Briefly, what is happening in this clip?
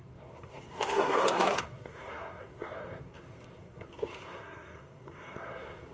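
Perforated sheet-metal cover of a UPS being slid off its chassis.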